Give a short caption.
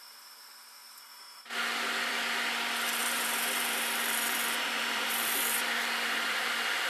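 Wood lathe spinning a sugar maple bowl while a gouge cuts it, a rasping shaving noise that comes in spells. Between the spells are quieter stretches of the lathe running on its own.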